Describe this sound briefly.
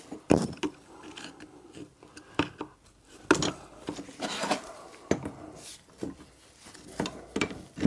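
Spanner and hands working on the nuts and studs of a cast-iron steam waggon regulator valve.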